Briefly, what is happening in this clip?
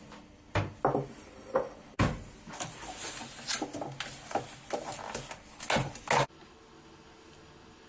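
Ceramic bowl and plastic yoghurt tub handled on a hard kitchen countertop.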